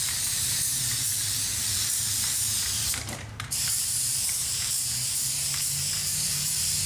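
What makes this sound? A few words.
spray paint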